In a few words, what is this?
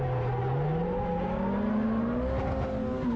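car engine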